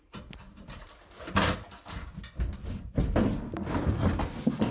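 A large black plastic cold-water storage cistern is worked up through a loft hatch. It scrapes and knocks in an irregular run of rubs and bumps that starts about a third of a second in and is loudest in the second half.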